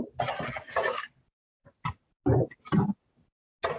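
A few short knocks, clicks and rustles of handling close to a wired earbud microphone, as someone moves about and bends down to plug in an electric stove.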